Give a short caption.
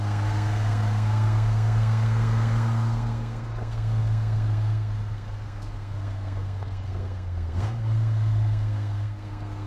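Porsche 944 Spec race car's four-cylinder engine heard from inside the cabin at part to full throttle. The note drops in pitch as the car slows, with a few brief dips as the driver lifts and changes down from fourth to third gear.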